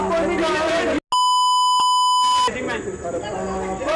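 A loud, steady single-pitch beep lasting about a second and a half, a censor bleep edited over the audio. It cuts in after a brief dropout about a second in, with agitated men's voices shouting before and after it.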